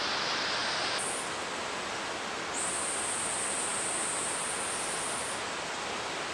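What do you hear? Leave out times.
Loud, steady rush of a rocky mountain stream.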